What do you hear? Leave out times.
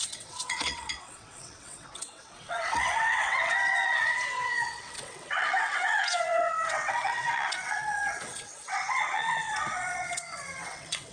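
A rooster crowing over and over.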